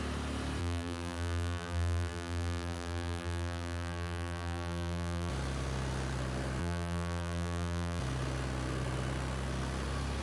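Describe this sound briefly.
Quad bike engine running steadily while being ridden.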